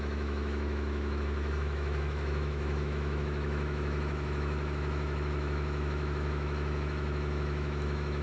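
Ford 9600 pulling tractor's diesel engine idling steadily as it creeps past at low speed, an even low-pitched hum that neither revs up nor drops.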